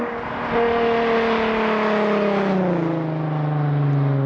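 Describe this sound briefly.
12-valve VR6 engine accelerating hard through the gears.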